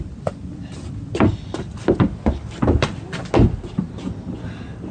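A tennis ball being kept up off the feet. A run of about eight short, dull taps comes at uneven spacing, the loudest about three and a half seconds in.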